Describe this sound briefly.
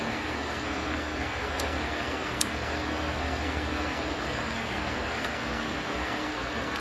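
Canon Pixma PRO-200 inkjet printer starting up after power-on: a low steady motor hum as the print-head carriage initializes.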